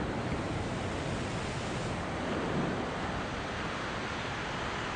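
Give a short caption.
River rapids rushing over rock in a steady, loud whitewater roar, with gusts of wind buffeting the microphone.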